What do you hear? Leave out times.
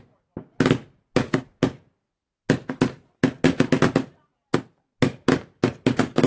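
Roman candles firing.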